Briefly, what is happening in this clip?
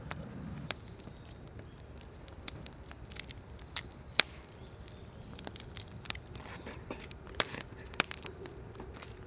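Wood campfire crackling, with sharp irregular pops scattered throughout over a low steady rumble.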